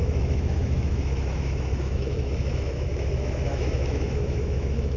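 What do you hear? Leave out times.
Sportfishing boat's engine running steadily as a low rumble, with water rushing along the hull.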